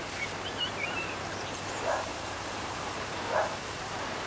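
A dog barking three times, with birds chirping.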